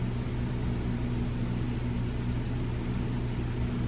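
Steady hum of a small electric motor over an even hiss, unchanging throughout.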